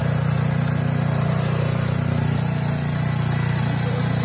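Power weeder's 9 HP single-cylinder four-stroke petrol engine running steadily while the machine works the soil.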